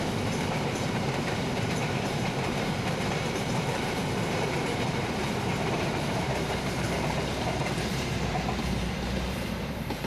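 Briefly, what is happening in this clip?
Indonesian KAI passenger train coaches rolling past at close range, their steel wheels and bogies running loud on the rail, heard from beside the track at rail level.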